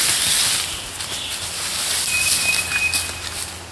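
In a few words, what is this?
footsteps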